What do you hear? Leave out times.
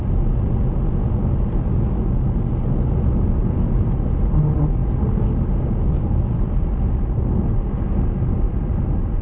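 Steady road and engine noise of a car driving, even throughout with no change in level.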